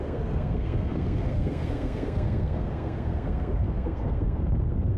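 Wind buffeting the microphone in a heavy, uneven rumble, over the sound of cars passing on the street close by.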